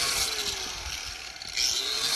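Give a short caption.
Handheld electric sander-grinder roughing a seam of the geomembrane liner to prepare it for a patch.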